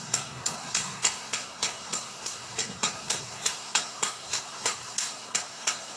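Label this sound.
chipping hammer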